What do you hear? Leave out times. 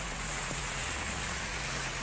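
Heavy rain falling steadily on a flooded village street.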